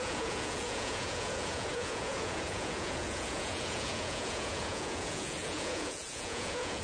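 Freight train passing close by: the last of three diesel locomotives, then a string of covered hopper cars rolling over the rails, a loud, steady noise that dips briefly about five and a half seconds in.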